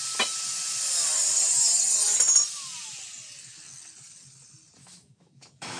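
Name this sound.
angle grinder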